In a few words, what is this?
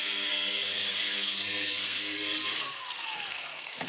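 angle grinder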